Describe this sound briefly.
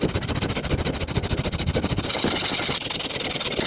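Hand hacksaw cutting a cast mild steel pipe cap clamped in a vise, with fast back-and-forth strokes.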